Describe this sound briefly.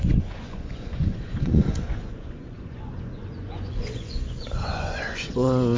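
Steady low wind rumble on the microphone, with soft handling knocks from a spinning rod and reel being worked just after a cast.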